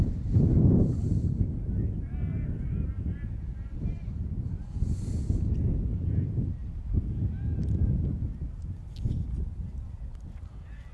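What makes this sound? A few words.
voices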